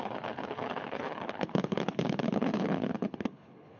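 Starmine aerial fireworks in their closing barrage: a dense, rapid run of bangs and crackling bursts that cuts off suddenly about three and a half seconds in, followed by one lone pop near the end.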